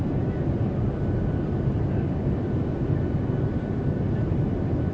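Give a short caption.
Airplane cabin noise in flight: a steady, even low rumble of engines and airflow with a faint steady high tone above it.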